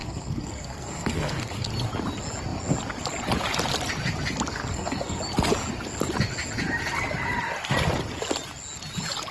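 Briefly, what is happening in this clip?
Water splashing and pouring off a collapsible octagonal fish trap net as it is hauled out of the river, shaken and dipped back in, in irregular splashes.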